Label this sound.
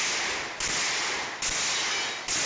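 gunshot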